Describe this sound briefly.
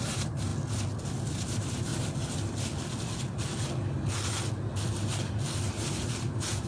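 Hands spreading and pressing sushi rice across a sheet of nori, with soft, irregular rustling and rubbing strokes, over a steady low hum.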